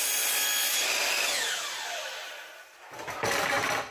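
DeWalt miter saw cutting a sliver off the edge of a cedar board, the cut ending about a second in, after which the blade's whine falls as it spins down. Near the end, a short scrape as the board is slid along the saw's table.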